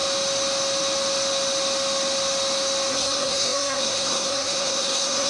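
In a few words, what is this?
ducted fan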